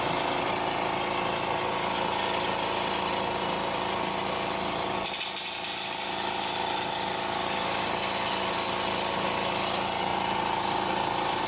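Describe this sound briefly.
Small V-twin engine (a Vanguard 23 hp, 627 cc) running steadily at high throttle, driving a Hale HP200 fire pump, with water jetting from the hose nozzle.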